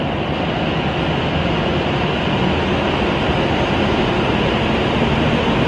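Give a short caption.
W7 series Shinkansen trainset pulling out of the station and accelerating: its traction motors whine, rising steadily in pitch, over running and wheel noise that grows louder.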